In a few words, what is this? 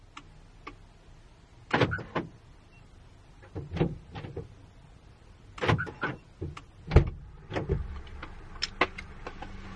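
car interior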